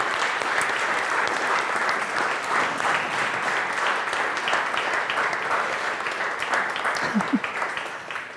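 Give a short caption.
Audience applauding in a hall.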